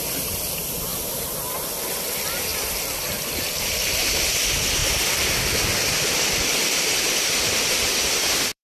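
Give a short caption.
Small waves breaking and washing in over a shallow beach, with wind buffeting the microphone in low, uneven gusts.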